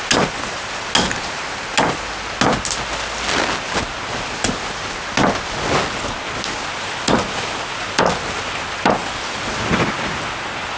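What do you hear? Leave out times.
Water sloshing and splashing in an iron wok as a cow's foot is scrubbed under a running hose.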